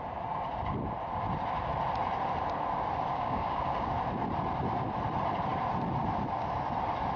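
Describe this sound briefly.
A 16-car Shinkansen bullet train running past on an elevated viaduct: a steady rushing hum with a strong mid-pitched tone.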